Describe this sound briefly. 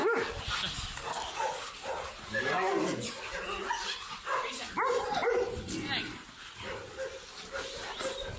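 Many dogs barking and yipping together in a busy, overlapping chorus.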